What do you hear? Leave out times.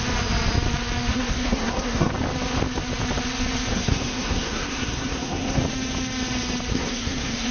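Multirotor drone's electric motors and propellers whining steadily, recorded by the onboard camera, with a low rumble beneath.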